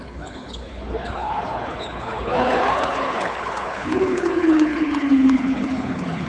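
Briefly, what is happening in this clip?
Arena crowd noise at a live basketball game: a steady murmur of many voices with a basketball bouncing on the hardwood court.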